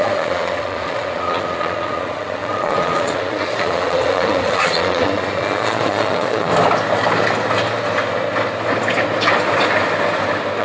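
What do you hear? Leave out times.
Diesel engines of a tracked excavator and a Bobcat skid-steer loader running steadily, with rocks and rubble knocking and clattering as the excavator bucket scrapes and spreads fill.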